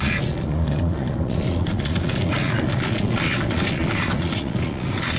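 Corvette lowering bolt being turned down through its new cushion, giving short scrapes at irregular intervals.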